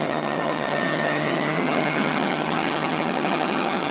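Aircraft engine noise: a steady rushing drone with a high whine that rises slightly in pitch between about one and two and a half seconds in.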